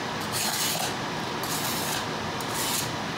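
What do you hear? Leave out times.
Cake-turntable pour-painting setup being turned by hand: quiet short scraping and rubbing swishes.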